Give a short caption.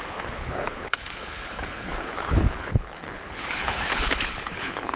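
Ice hockey skates scraping and carving on the ice.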